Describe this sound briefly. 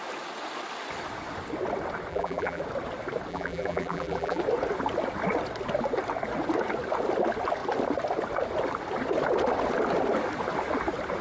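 Shallow river water running.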